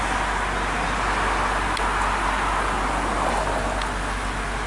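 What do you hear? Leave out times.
A road vehicle accelerating past.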